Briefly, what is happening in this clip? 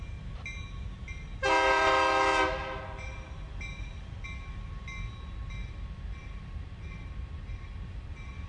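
Freight train passing behind EMD SD60M diesel locomotives, a steady low rumble.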